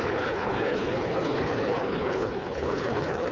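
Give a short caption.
Jet noise from two Blue Angels F/A-18 Super Hornets, each with twin General Electric F414 turbofans, running loud and steady through a slow, high-angle-of-attack pass.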